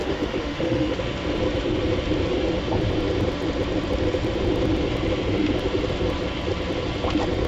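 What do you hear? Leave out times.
Bambu Lab A1 3D printer running, its motors and moving bed sped up tenfold into a steady whirring, rattling chatter.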